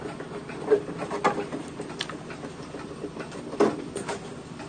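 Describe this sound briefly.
Light clicks and knocks as an octal dummy plug is worked out of its socket on the rear panel of a reel-to-reel tape deck. A few faint ticks come first.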